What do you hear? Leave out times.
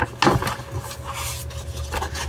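Paper pages of a handmade junk journal being turned and smoothed by hand: several short papery rustles and slides.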